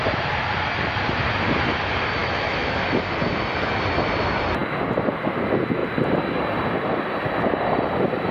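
Boeing 747 freighter's jet engines during the landing rollout, a steady dense rushing noise. About four and a half seconds in, the sound cuts to a second 747 rolling on the ground with its engines running steadily.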